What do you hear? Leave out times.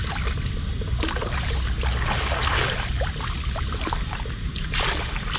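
Water splashing and sloshing in irregular bursts over a steady low rumble, with a couple of sharp knocks.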